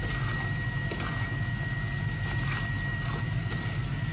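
Chicken in butter sauce cooking in a pan while being stirred, with a few faint clinks of the utensil against the pan over a steady kitchen hum and a thin high whine.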